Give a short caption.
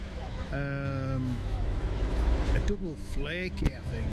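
Street ambience: a steady low rumble of traffic.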